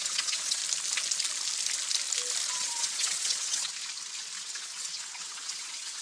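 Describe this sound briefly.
Small mountain waterfall with little water flowing, trickling and splashing over iced rock: a steady hiss of falling water with fine drips.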